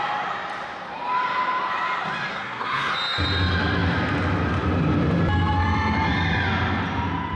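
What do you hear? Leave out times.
Indoor volleyball play in a large echoing hall: the ball being struck again and again, shoes squeaking on the court floor, and players and spectators shouting.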